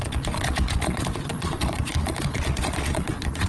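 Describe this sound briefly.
Continuous fast typing on a mechanical keyboard with lubed ZealPC Zilent 67g silent tactile switches mounted on a brass plate: a dense, steady run of keystroke clicks.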